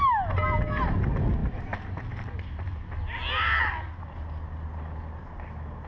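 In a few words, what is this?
softball bat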